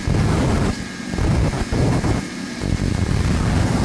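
Low rumbling background noise with no clear source, dropping away briefly twice.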